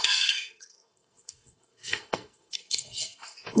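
A fork clicking and scraping against a plate several times, short sharp contacts, mostly around the middle of the stretch.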